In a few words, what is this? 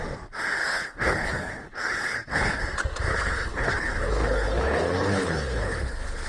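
motorcycle engine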